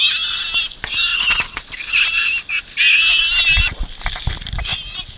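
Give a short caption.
A feral pig squealing over and over in high, wavering cries as hunting dogs catch it.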